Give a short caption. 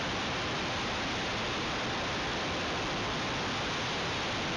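Steady rushing noise of airflow and propeller heard on the onboard camcorder of a radio-controlled model plane in flight, with a faint thin whine at times.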